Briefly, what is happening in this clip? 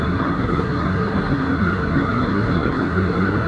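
Yamaha XTZ 250 Ténéré's single-cylinder engine running at low road speed.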